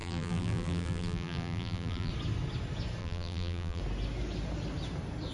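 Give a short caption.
A new skateboard being handled.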